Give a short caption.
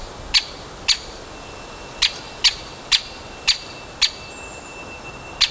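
A woodpecker, thought to be a white-backed woodpecker, pecking at suet balls in a wire-mesh cage feeder.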